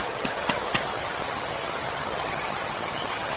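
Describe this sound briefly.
A wooden-handled mallet driving a stake into the ground.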